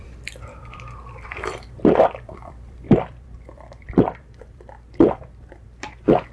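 A person gulping a drink from a plastic cup, about six loud swallows roughly a second apart, picked up close to the microphone.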